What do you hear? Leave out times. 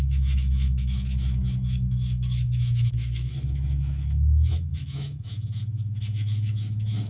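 Graphite pencil sketching on paper, a dense run of quick scratchy strokes.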